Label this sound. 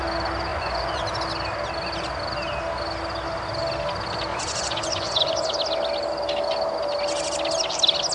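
house wren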